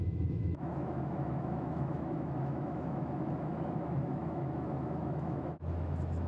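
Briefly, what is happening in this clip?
Steady low engine and air noise inside a jet airliner cabin, heard as several short clips joined by abrupt cuts, each with a slightly different pitch and level. The last clip is the jet rolling along the runway.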